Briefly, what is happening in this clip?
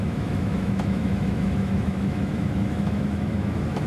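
Passenger train running steadily along the track: a continuous rumble with a steady low hum.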